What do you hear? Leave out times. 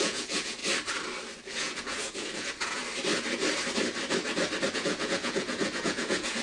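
Skoy Scrub cloth scrubbed hard in rapid back-and-forth strokes over the burnt-on coffee on a drip coffee maker's warming plate, a dense, rough rubbing sound.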